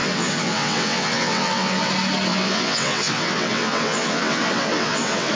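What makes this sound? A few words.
ambience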